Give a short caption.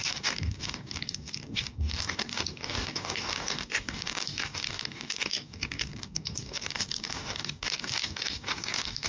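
Plastic candy-bar wrappers being handled close up: crinkling, rustling and tearing as they are peeled open.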